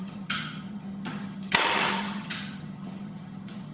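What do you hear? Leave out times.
A hand staple gun fired against a canvas on an easel.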